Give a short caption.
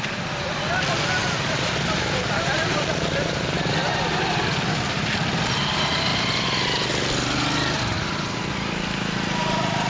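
Busy outdoor crowd-and-traffic noise, with voices among the passing vehicles.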